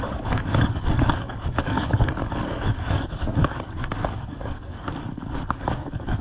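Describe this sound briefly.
Footsteps swishing through tall dry grass, with stems brushing against legs and a body-worn camera. Under it is a steady low rumble of movement on the microphone.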